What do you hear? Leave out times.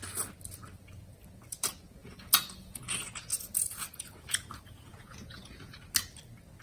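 Close-miked mouth sounds of eating a saucy seafood boil by hand: chewing with wet lip smacks and irregular sharp clicks.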